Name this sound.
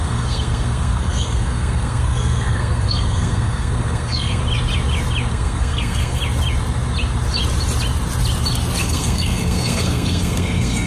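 bird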